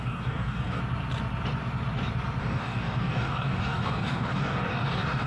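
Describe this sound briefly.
Narrow-gauge diesel locomotive pulling two coaches, its engine drone growing steadily louder as it approaches.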